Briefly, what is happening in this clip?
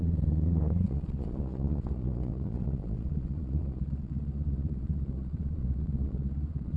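Honda ST1100 Pan European's V4 engine and the motorcycle's wind and road noise.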